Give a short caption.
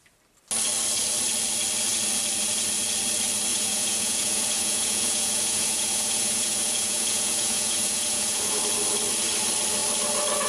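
Myford ML7 lathe running steadily while a light skim cut puts a shallow groove in a steel shaft, with a steady high-pitched whine over the machine's hum.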